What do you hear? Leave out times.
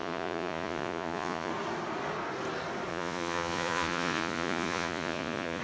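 A field of late model stock cars' V8 engines running together in a pack, making a loud, dense engine note whose pitches bend up and down.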